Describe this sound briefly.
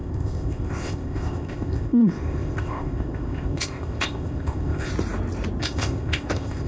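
Close-up eating sounds: chewing and wet mouth clicks and smacks as chicken and biryani rice are eaten by hand, scattered at irregular intervals.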